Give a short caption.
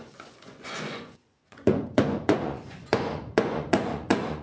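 Rubbing and scraping of hands working cable and a plastic electrical box against the wooden ceiling joists, with scattered clicks.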